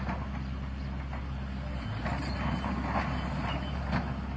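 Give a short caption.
Crawler excavator's diesel engine running steadily, with a few short knocks scattered through.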